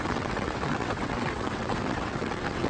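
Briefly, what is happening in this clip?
Steady rain falling, an even wash of drops with no other sound standing out.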